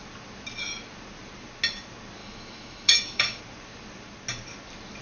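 Steel knife and fork clinking against a ceramic dinner plate while a grilled pork chop is cut: about six short, separate clinks, the loudest a pair about three seconds in.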